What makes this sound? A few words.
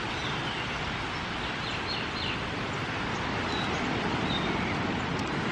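ocean waves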